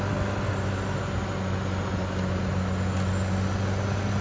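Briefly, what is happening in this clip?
Caterpillar D6R XL bulldozer at work: its diesel engine running steadily under load, with a thin high whine above the engine.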